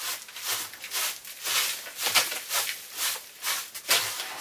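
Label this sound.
brush sweeping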